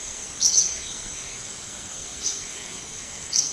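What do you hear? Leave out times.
Forest ambience.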